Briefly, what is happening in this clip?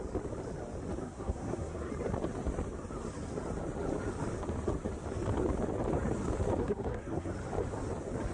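Speedboat outboard motor running under way with wind buffeting the microphone and rushing wake water, in gusts.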